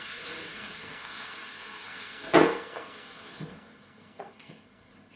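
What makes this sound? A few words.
frying pan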